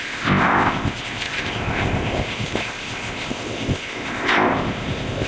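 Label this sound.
engine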